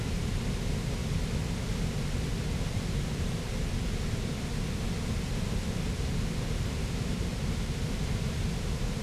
Kiekebuscher Spreewehr, Cottbus - river Spree, weir drone
river Spree, weir noise, deep drone, heard from a distance
(Sony PCM D50, Primo EM172)
Brandenburg, Deutschland